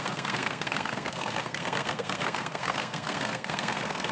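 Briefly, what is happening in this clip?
Supercharged Chevy 468 cubic-inch big-block on methanol, with a 6-71 blower, running at a steady idle through short open exhaust pipes: a very loud, even rumble with no revving. It is the freshly overhauled engine's first run of the year.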